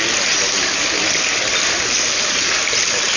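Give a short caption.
Steady rush of running water, with faint voices murmuring behind it.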